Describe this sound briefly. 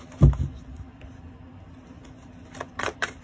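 A deck of tarot cards being shuffled by hand.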